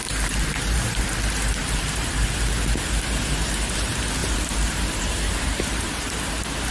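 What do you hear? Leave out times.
Steady rain falling on a wet, leaf-covered path, an even hiss with scattered individual drop ticks.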